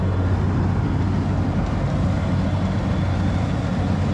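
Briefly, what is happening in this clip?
Kubota rice combine harvester running steadily with a low engine drone.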